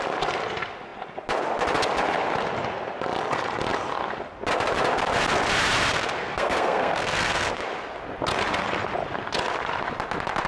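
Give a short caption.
Fireworks going off in rapid volleys.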